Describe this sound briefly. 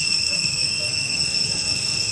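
Steady, high-pitched drone of an insect chorus, crickets or cicadas, running unbroken over a faint low background hiss.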